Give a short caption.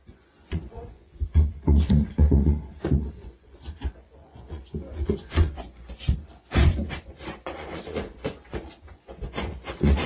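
Irregular knocks, bumps and scrapes of a wooden 2x4 board being worked into a hole cut in drywall, with rustling handling noise between them.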